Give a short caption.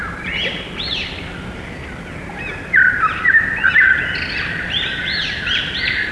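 Songbirds singing: a steady run of quick chirps.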